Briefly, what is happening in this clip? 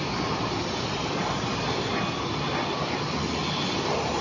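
Jet airliner engines running steadily at taxi power, heard as a constant even rumble and hiss with no distinct events.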